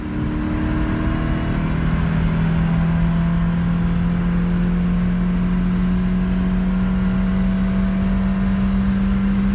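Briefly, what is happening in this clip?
A Peugeot 307's 1.6-litre 16-valve naturally aspirated petrol engine under full-throttle acceleration, heard from inside the cabin.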